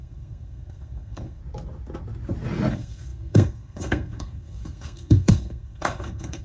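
Handling noise at a whiteboard: a soft rustle, then a handful of sharp knocks and clicks as scissors and a plastic clip are hung on the corner of the board's frame. The loudest knocks come about three and a half seconds in and a close pair about five seconds in.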